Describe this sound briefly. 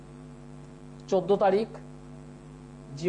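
A steady electrical mains hum runs under the programme sound.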